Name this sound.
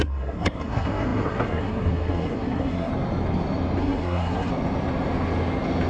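engine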